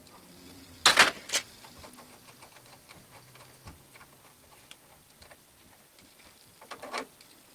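Metal tools and parts clinking and clanking as a wrench loosens the arbor nut and the finished gear is taken off the arbor, with light ticks throughout. There is a loud cluster of clanks about a second in and another near the end.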